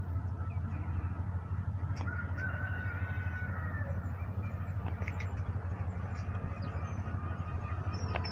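Outdoor ambience: a steady low rumble, with faint bird calls now and then.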